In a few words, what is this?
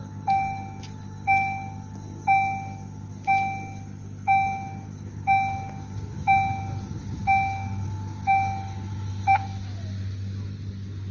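level crossing bell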